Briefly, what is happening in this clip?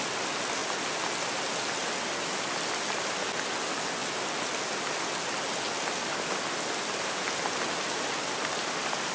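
Steady rain falling, an even, unbroken hiss with no separate drops or other events standing out.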